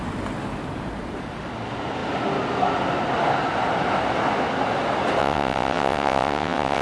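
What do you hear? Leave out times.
Street traffic noise.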